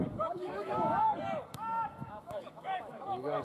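Men's voices calling and shouting across a football pitch during play, with one sharp knock a little before halfway through.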